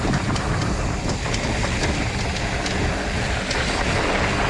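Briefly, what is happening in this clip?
Steady wind rushing over an action camera's microphone during a fast mountain-bike descent, mixed with the tyres rolling over a dirt trail.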